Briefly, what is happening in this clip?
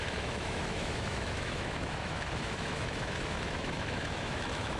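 Onboard sound of a dirt racing kart lapping at speed: its engine running hard under a steady rush of wind over the open cockpit, without a break.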